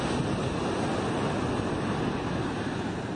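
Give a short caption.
Steady, dense rushing noise, like wind buffeting the microphone.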